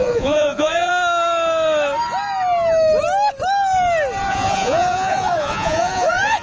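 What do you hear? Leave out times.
Riders on a Break Dance fairground ride shouting and whooping, several voices overlapping in long calls that slide up and down in pitch.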